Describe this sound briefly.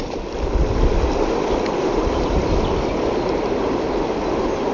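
Steady rushing of a shallow river running over stones.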